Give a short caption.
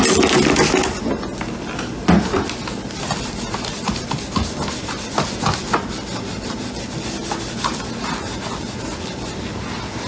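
Cloth wiped over the plastic back of a computer monitor.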